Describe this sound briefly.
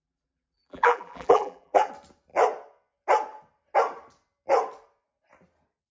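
Dog barking repeatedly.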